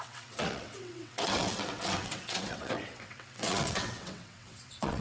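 Underbody panel of a Corvette C8 Z06 being worked loose and pulled down from beneath the car on a lift, in several bursts of scraping, knocking and clattering. A low steady hum runs underneath.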